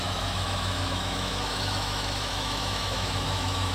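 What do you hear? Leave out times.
A small engine or motor running steadily: an even low hum with a hiss above it.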